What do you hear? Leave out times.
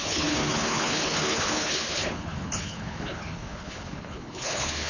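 High-pressure washer running, its motor and pump humming steadily under the hiss of the water jet spraying onto the car's body.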